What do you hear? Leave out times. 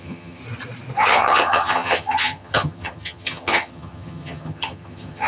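Pork soup with string beans bubbling at a rolling boil in a frying pan, with many small pops.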